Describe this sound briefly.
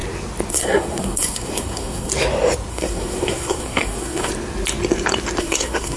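Close-miked chewing of a khinkali dumpling: soft mouth noises with many short clicks and smacks scattered throughout.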